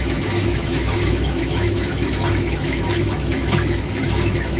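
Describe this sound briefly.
1976 Hoover 620 top-loading washing machine running with its lid open: water churning and sloshing in the tub over a steady motor hum.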